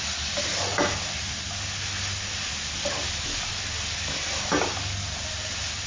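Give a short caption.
Shredded vegetables and chicken frying in oil in a non-stick wok with a steady sizzle, tossed with a slotted spatula.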